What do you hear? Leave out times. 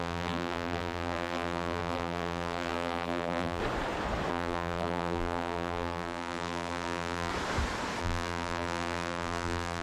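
Steady rush of churning whitewater in a river rapid, heard close to the water, with a few low thumps.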